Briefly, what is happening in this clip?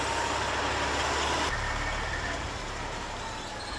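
Semi truck's diesel engine running steadily, a low hum.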